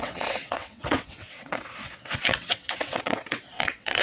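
Paper pages of a picture book being handled and turned: a run of rustles and scuffs with several sharp clicks and taps.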